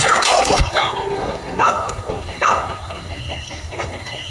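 Domestic chickens clucking faintly: two short calls, then a quick even run of soft clucks at about five a second in the second half.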